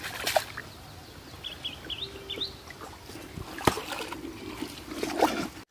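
Water splashing and dripping as a framed hand net is lifted out of shallow paddy-field water, with water trickling through the mesh and a few sharp splashes and knocks.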